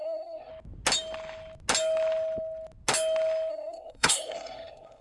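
Four shots from a SIG Sauer 1911 Scorpion pistol, about a second apart, each followed by the ringing clang of a steel silhouette target being hit that fades over about a second. The ring from a shot just before is still sounding at the start.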